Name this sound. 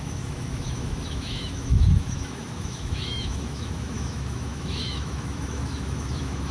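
turkey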